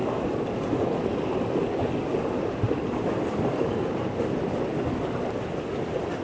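Steady rush of a fast-flowing river current, with one light knock about two and a half seconds in.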